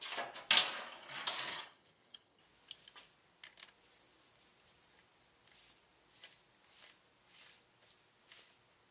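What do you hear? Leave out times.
Hand ratchet clicking in short runs as the oil filter cover bolts on a Kawasaki KLR650 engine are turned in with a socket extension.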